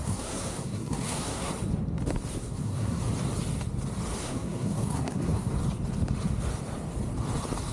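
Wind rushing over the camera microphone as touring skis slide and hiss across snow on a downhill run, the hiss swelling and easing with each turn.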